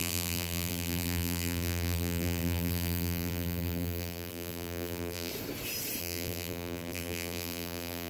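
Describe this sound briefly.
Norfolk Southern intermodal freight train's cars rolling past, steel wheels on the rails with a steady heavy rumble.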